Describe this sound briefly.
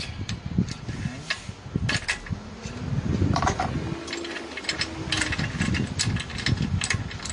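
Clinks, clicks and knocks of a metal spark plug wrench being picked up and turned on the spark plug of a four-stroke brush cutter engine, loosening the plug, with bumps of handling against the engine. The clicks come irregularly throughout.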